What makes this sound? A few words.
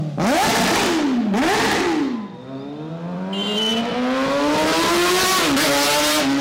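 motorcycle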